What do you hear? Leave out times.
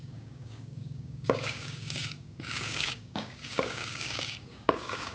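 Three sharp knocks with scraping and rustling between them, over a steady low hum.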